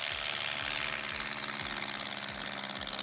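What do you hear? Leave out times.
A restored 1947 Aeronca light plane's single piston engine and propeller running at full power for takeoff. It is a steady drone that grows slightly louder.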